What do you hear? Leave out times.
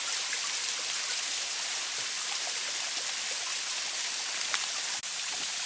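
Shallow forest stream running and trickling steadily.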